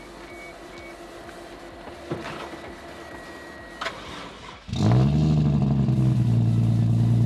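Toyota 1JZ-GTE inline-six catching on a portable jump starter's boost after its battery went completely dead. A click about three and a half seconds in as everything clicks on, then the engine fires about a second later, dips slightly and settles into a steady idle.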